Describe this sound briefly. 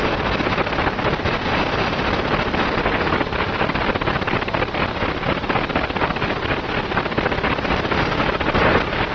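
Loud, even rushing noise from a RunCam 2 action camera's built-in microphone in flight, masking the model's motors and propellers, with a thin steady high whine over it. The owner takes it for a hardware or firmware fault in the camera's audio.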